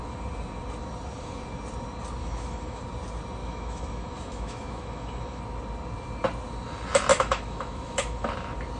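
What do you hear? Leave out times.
A steady low room hum with a faint whine, over the soft scrape of a paint brush working on canvas.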